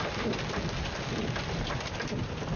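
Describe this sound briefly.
Heavy rain and large hail pelting a vehicle's roof and windows, heard from inside the car as a dense clatter of many sharp hits.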